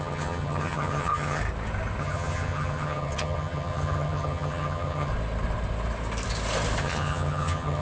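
Diesel engines of a JCB 3DX backhoe loader and farm tractors running steadily while the backhoe digs and loads soil. One sharp knock stands out about a second in, with a few fainter knocks later.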